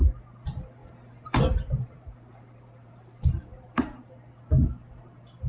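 Computer mouse clicks: about eight short, irregular clicks, the loudest about one and a half seconds in, over a faint steady low hum.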